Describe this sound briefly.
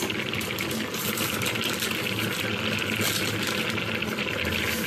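A stainless-steel ladle stirring sweet potato chunks in a pot of liquid, clinking and scraping against the pot again and again.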